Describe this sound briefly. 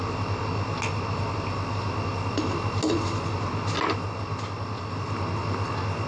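Scattered sharp clicks and light knocks of painting supplies (a brush and a strip of small paint pots) being handled on a tabletop.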